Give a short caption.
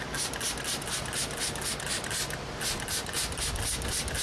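Hand trigger spray bottle squirting liquid cleaner onto a painted truck door.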